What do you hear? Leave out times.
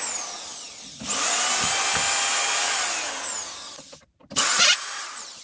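Cordless drill-driver backing screws out of a wooden speaker cabinet panel: about a dozen separate motor whines, each rising in pitch as it spins up and falling as it stops.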